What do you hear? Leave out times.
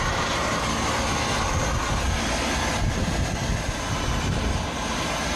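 Brazing torch flame hissing steadily against a copper refrigerant line joint on a scroll compressor, heating the braze to unsweat the line so the old compressor can come out.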